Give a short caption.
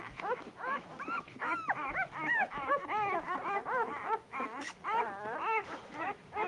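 Newborn puppies whimpering and squeaking while they nurse and jostle for teats.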